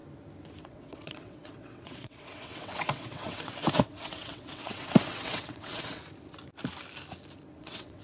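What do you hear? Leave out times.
Cardboard packaging being opened and unpacked by hand: irregular tearing, scraping and rustling of the cardboard box and plastic wrap, with scattered sharp clicks and taps.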